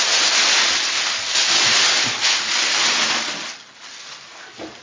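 Tissue paper rustling and crinkling loudly as it is pulled out of a gift box, dying down after about three and a half seconds.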